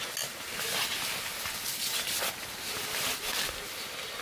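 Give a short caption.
Cutlery clinking and knocking against a cooking pot or plate: a handful of separate short clicks spread out.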